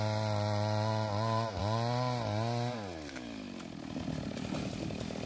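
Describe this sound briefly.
Stihl MS 382 two-stroke chainsaw cutting at full throttle, its pitch wavering under load.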